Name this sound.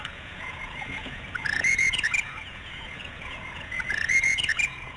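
bird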